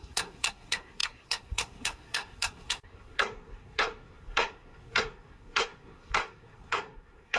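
Hammer blows on the iron tire of a wooden wagon wheel as it is driven down onto the rim during tiring. A quick run of about three sharp blows a second, then slower blows a little over half a second apart with a ringing note.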